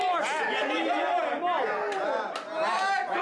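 A small crowd of people shouting and hollering in excited reaction to a battle-rap punchline, many voices overlapping at once, with a few sharp claps cutting through.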